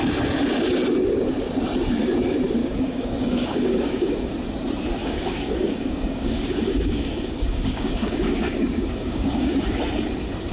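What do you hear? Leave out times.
Freight train running past at speed.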